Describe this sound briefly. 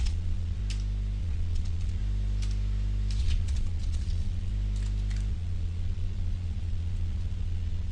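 Scattered keystrokes on a computer keyboard, single taps and short runs, over a steady low mains hum.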